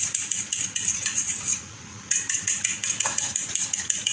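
A utensil whisking an egg-and-milk batter in a ceramic bowl, clinking rapidly against the bowl about five times a second, with a brief pause about two seconds in.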